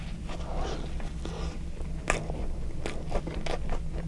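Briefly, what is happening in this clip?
Close-miked chewing of a soft bun filled with whipped cream and red bean paste, full of wet mouth sounds and many small, irregular crunches from the crunchy bits in the bean filling.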